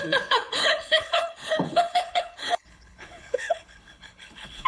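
A person laughing in quick repeated bursts, cutting off suddenly about three seconds in, followed by faint scattered small sounds.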